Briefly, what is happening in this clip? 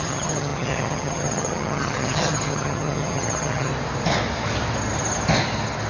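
Outdoor evening ambience.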